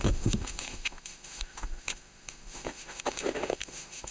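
Knife blade scraping a fire-starter block, shaving it into small shavings for tinder in quick, irregular strokes, with a loud knock right at the start.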